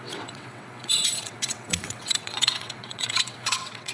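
Stainless steel tri-clamp fittings clicking and clinking as they are handled: a temperature sensor is fitted into a compact tee and the hinged clamp rattles against the metal. After a quieter first second comes a dense run of small sharp metallic clicks.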